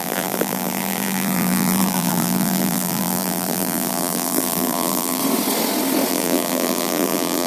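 A steady low motor hum over a faint hiss, swelling slightly about one and a half seconds in and easing off again.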